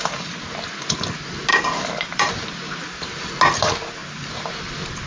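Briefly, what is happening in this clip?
Wooden spatula stirring diced meat and vegetables in an enamel bowl.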